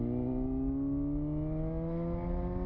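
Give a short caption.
Sportbike engine heard from the moving bike.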